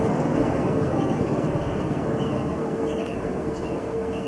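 Distant rumble of an Airbus A330-900neo's Rolls-Royce Trent 7000 engines during the landing rollout, with a steady whine, slowly fading. Short high chirps repeat over it about twice a second.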